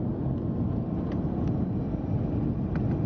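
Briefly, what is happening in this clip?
Steady cabin noise inside an Airbus A330-200 on final approach: engine and airflow noise with a low hum.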